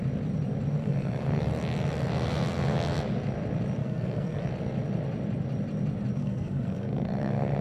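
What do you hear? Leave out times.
Race-tuned 131cc automatic scooter engines buzzing at high revs as racing scooters pass through the circuit. The sound swells and fades several times, with the pitch rising and falling as riders go by.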